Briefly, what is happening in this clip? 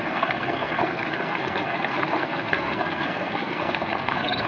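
Steady gentle trickling of a small stream of water.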